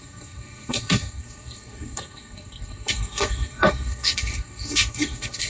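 Irregular sharp clicks and snaps, about ten in all, of a hand tool gripping and cutting at a plastic bicycle saddle.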